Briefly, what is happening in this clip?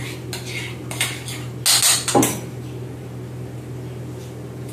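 A spoon clinking and scraping against a small bowl as a mixture is stirred, in scattered light clicks.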